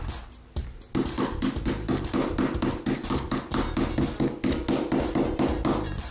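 Metal meat mallet pounding a halved chicken heart flat on a cutting board: quick, light, regular blows, about four a second, with a short pause just after the start.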